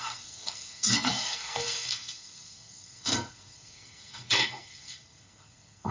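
Kitchenware clattering: a utensil clinking and knocking against a frying pan and plate in a series of separate strikes, the loudest about four seconds in.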